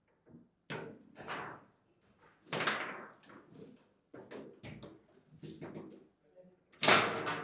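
Foosball table in play: a string of sharp knocks and clacks as the ball and rod bumpers strike the table walls and figures. The loudest hit comes about seven seconds in, with a sharp crack a second later.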